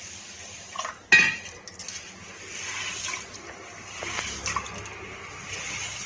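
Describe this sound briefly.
Water poured from a steel pot into a glass bowl of finger millet (ragi).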